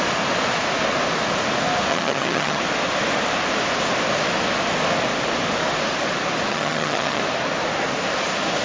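Heavy surf on a very rough sea: a steady rushing noise of waves breaking against a rocky harbour jetty.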